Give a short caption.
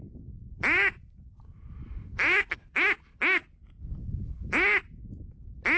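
Duck call imitating a mallard hen.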